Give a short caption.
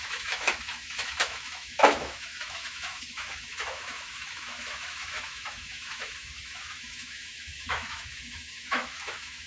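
Peppers, onions and sliced mushrooms sizzling in a frying pan with a steady hiss, while a utensil stirs them with irregular clicks and scrapes against the pan.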